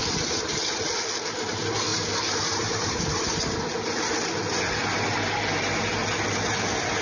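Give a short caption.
Pressure washer jet spraying a car's body with a steady hissing rush of water as it blasts off caked mud, a steady hum running underneath.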